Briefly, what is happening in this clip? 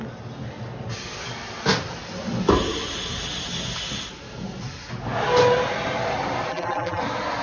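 Workshop noise.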